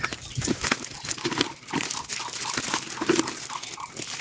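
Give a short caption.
Dry leaves, grass and a cast net rustling and crackling as small fish are picked out of the net by hand.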